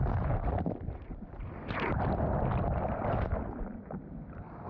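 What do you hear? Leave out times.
Whitewater rushing and splashing loudly around a kayak running a rapid, with wind noise on the microphone and sharp splashes now and then.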